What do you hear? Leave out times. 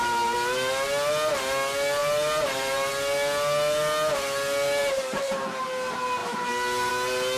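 Renault Formula 1 V10 engine running at very high revs on a test bench.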